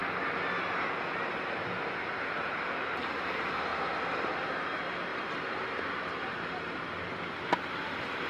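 A tennis ball struck by a racket gives a single sharp pop about seven and a half seconds in, with a fainter tick near the end. Both sit over a steady rushing outdoor background noise.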